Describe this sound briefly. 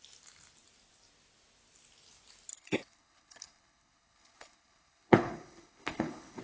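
Water poured from a plastic bottle onto potting soil in a plastic planter box, faint dripping and pattering.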